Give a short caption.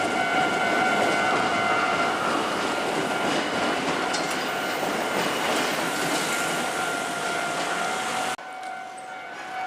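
Electric train running past, a dense rush of wheel and running noise, under a steady ringing tone typical of a Japanese level-crossing warning bell.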